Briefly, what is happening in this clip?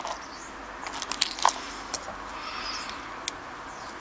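Bunch of keys on a ring jangling and clinking against a steel padlock body as the lock is handled.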